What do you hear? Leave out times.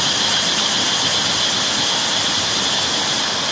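Steady high-pitched insect chorus from the forest, holding one pitch, with a few faint clicks now and then.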